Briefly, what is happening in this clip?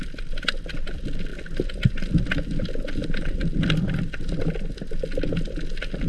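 Underwater sound picked up by a camera in a waterproof housing over a coral reef: a muffled rushing with a dense crackle of short clicks.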